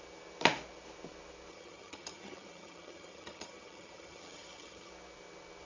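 A few sparse clicks from handling things on a desk, with one sharp knock about half a second in that is the loudest sound, over a faint steady room hum.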